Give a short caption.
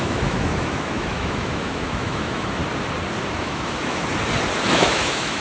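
Atlantic Ocean surf breaking and washing up a beach in slow swells.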